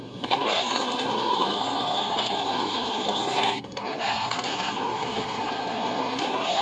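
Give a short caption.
Small engine of a 2006 Huskee riding lawn tractor being started with the ignition key, cranking and running with a steady mechanical clatter.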